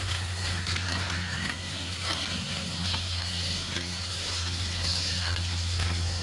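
Raw pork sausage sizzling on a hot flat-top griddle as it is pressed flat with a metal burger smasher over parchment paper, with light crackles from the paper. A steady low hum runs underneath.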